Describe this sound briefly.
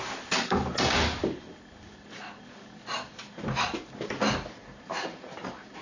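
An interior door being opened.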